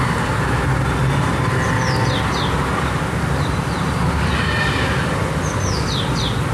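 Hot oil sizzling faintly as a wheat-flour poori deep-fries and puffs up. A bird calls twice, each time a quick run of two or three falling high chirps, a few seconds apart.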